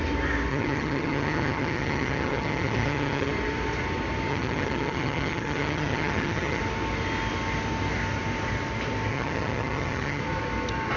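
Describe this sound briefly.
Sri Lanka Railway M8 diesel-electric locomotive approaching with its train.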